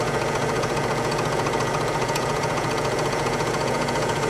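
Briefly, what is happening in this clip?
8 mm film projector running steadily with a fast mechanical clatter.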